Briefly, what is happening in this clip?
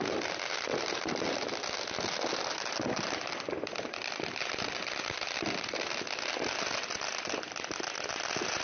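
Consumer fireworks going off: a continuous crackling hiss of fountain fireworks with many sharp pops and bangs from firecrackers.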